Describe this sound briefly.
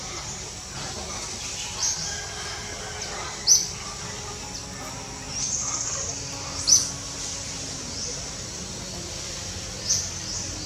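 Forest ambience.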